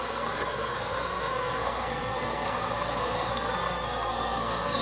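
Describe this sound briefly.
Steady whirring of a radio-controlled scale excavator and dump truck at work as soil is loaded into the truck's bed.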